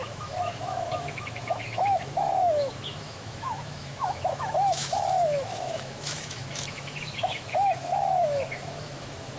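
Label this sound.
dove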